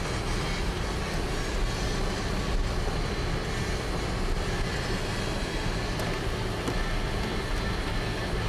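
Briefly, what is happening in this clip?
Steady in-cabin rumble of a four-wheel-drive vehicle driving along a snow-covered road, engine and tyre noise heavy in the low end.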